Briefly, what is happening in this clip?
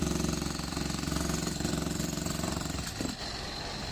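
Bosch GSH 11 E electric demolition hammer running continuously, its chisel hammering into concrete. The loud, unbroken hammering changes in tone a few times.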